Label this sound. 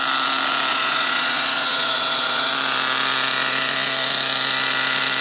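nitro engine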